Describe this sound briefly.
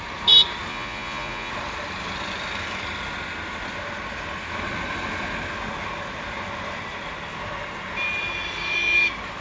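Road traffic noise while riding along a busy town road.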